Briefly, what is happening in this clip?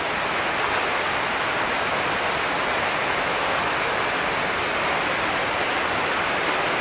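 Tall waterfall pouring over rock in full flow, a steady, even rush of falling water.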